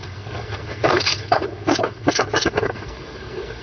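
A series of short knocks and clicks from the parts of a small wooden box and metal bar clamps being handled on a workbench during a glue-up. The sharpest knock comes right at the start, with a cluster about a second in and a few more before three seconds.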